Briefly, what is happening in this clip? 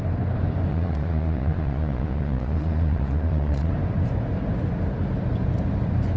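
A large engine's steady low drone with a wind-like rush, unchanging throughout.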